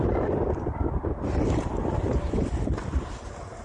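Wind buffeting the microphone: a gusty low rumble that rises and falls in strength.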